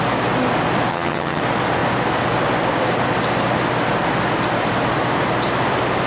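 Forest ambience: a high insect buzz pulsing regularly, a little over once a second, over a steady hiss, with a few brief high chirps in the first six seconds.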